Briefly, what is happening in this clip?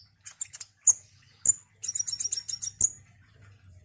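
A male kolibri ninja sunbird singing a fast, high-pitched run of chirps, sweeps and trills in bursts.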